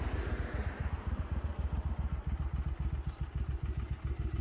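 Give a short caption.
2001 Suzuki VZ800 Marauder's V-twin engine idling steadily in neutral.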